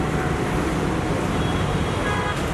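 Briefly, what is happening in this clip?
Steady street background noise: traffic rumble with faint voices mixed in.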